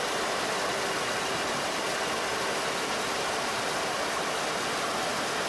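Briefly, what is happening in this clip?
Kubota DR575 five-row combine harvester cutting and threshing rice, its diesel engine and machinery running as a loud, steady noise.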